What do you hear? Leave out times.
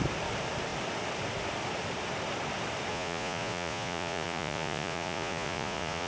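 Steady rushing of a small river's water spilling over a low weir and flowing on.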